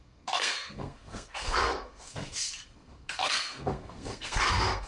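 Repeated quick rustles and scrapes of a T-shirt being grabbed and a knife drawn from the waistband, about five short bursts roughly a second apart.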